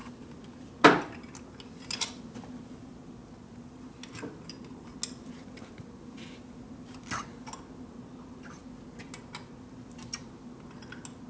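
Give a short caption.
Scattered metallic clinks and knocks of a wrench working on motorcycle brake parts while the brake cups are pressed back.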